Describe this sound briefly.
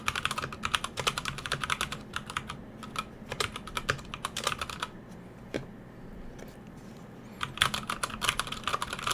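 Typing test on a custom 60% mechanical keyboard with Gateron Brown tactile switches on a carbon fibre plate in a bamboo case: a fast, dense clatter of keystrokes in runs, with brief pauses between them.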